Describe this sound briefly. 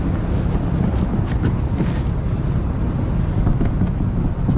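Cardboard box being handled and opened, with irregular rustling, scraping and tapping of the flaps, as a large cylindrical air filter is lifted out against the cardboard. A steady low hum runs underneath.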